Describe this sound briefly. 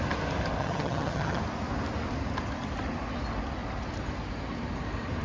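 City street ambience: a steady low rumble of traffic with scattered light clicks of footsteps on the pavement.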